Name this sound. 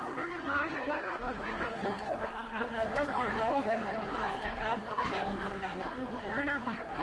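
crowd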